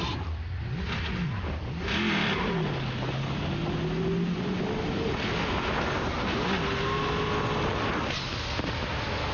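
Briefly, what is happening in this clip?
LS V8-swapped BMW 135i drift car running hard through a drift, heard from inside the car, its engine revs rising and falling over and over.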